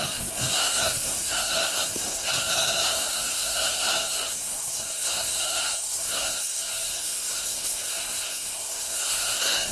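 A woman's faint, breathy panting, in soft pulses that come about twice a second at times.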